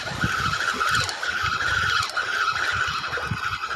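Fishing reel being cranked steadily under load, a continuous whirring whine, as a hooked fish is reeled up to the boat. Gusty wind rumble runs underneath.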